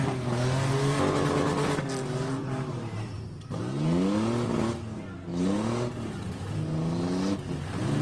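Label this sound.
truck engine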